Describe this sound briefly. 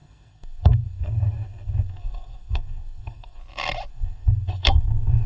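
Rumbling handling noise on the camera microphone as the camera is moved under the engine.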